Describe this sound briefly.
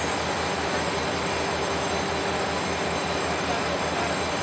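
Taiwan Railway R100-class diesel-electric locomotive R108 idling, a steady low throb under a constant hum.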